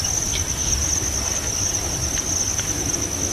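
Insects trilling steadily at a high pitch, over a faint low rumble.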